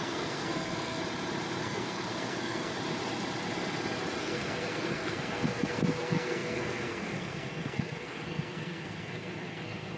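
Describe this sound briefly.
2000 Integra Type R's 1.8-litre four-cylinder engine idling steadily.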